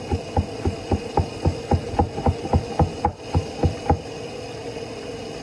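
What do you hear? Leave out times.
Kitchen knife chopping scallions on a wooden cutting board.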